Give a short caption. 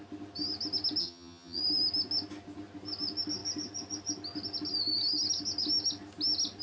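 Baby chicks peeping: short, high, downward-sliding peeps repeated over and over.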